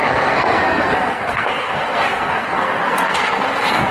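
Steady outdoor background noise: an even hiss, with a few faint ticks.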